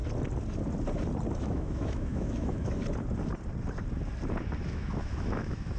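Wind blowing across a GoPro's microphone on a moving cargo bike: a loud, low rumble with irregular gusty surges.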